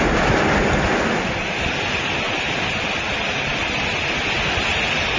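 Steady rain: an even hiss of falling drops, unbroken and without pauses.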